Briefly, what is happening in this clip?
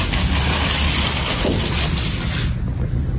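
Paper and clear plastic wrapping rustling and crinkling as large engraved prints are handled and leafed through.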